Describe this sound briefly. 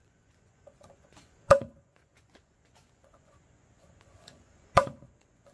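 Chopping with a blade.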